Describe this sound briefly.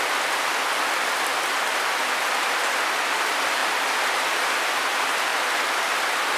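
Steady rain falling, an even hiss that holds without break or change.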